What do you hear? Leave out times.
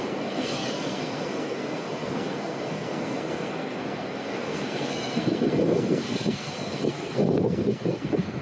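KiHa 40 diesel railcar rolling slowly over yard tracks and points.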